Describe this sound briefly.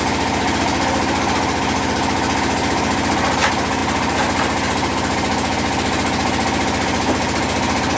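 Brick extruding machine's engine running steadily, a loud, even mechanical drone with a couple of faint clicks.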